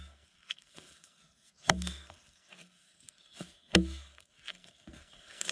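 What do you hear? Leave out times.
Yankee pattern axe with a thin 16-degree chisel grind chopping down into a log.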